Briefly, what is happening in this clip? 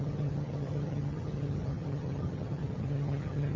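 Barge machinery running steadily: an even low engine drone with a constant rushing hiss over it, unchanging throughout.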